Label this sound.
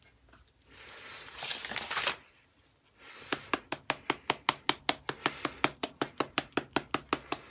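ink bottle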